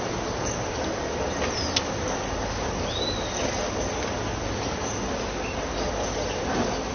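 Outdoor insects buzzing steadily in a high, repeatedly pulsing drone. A couple of faint sharp clicks come about one and a half seconds in, and a single short rising chirp comes about two and a half seconds in.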